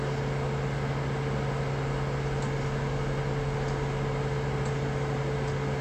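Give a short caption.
A steady low hum over an even hiss, with a few faint, separate clicks, like a computer mouse being clicked.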